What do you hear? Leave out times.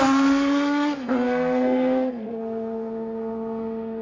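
Vehicle engine accelerating hard through the gears.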